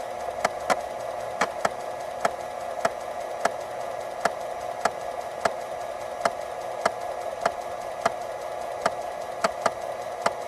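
Floppy disk drive running: a steady motor whir, with sharp clicks from the read/write head stepping between tracks about twice a second, at slightly uneven intervals.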